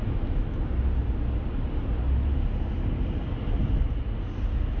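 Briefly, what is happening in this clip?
Car driving in traffic, heard from inside the cabin: a steady low rumble of road and engine noise, with faint scattered ticks above it.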